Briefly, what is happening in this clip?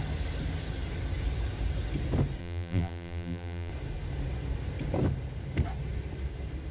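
Car interior road noise while driving on a wet road in rain: a low engine and tyre rumble with scattered sharp ticks.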